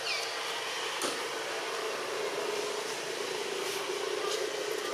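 Steady background drone with a low hum, a brief high falling chirp near the start, and a couple of faint clicks.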